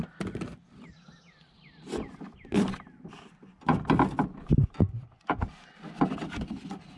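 A plastic steering-shaft bushing being worked by hand down a lawn tractor's steering shaft: irregular light clicks and knocks, the loudest about two and a half and four and a half seconds in.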